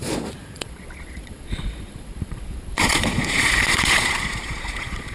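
A big splash into lake water right beside the camera: a sudden loud hit about three seconds in, then spray and churning water for a second or two, with one sharp tap about a second after the hit.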